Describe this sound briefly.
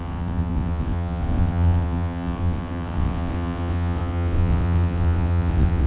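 Road traffic: a vehicle driving past.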